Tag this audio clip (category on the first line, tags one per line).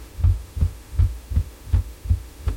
Sound effects > Objects / House appliances
rocking
periodic
field-recording